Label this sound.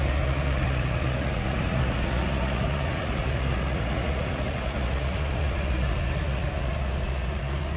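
wheel loader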